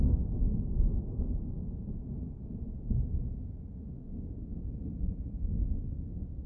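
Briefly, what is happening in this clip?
A low rumble.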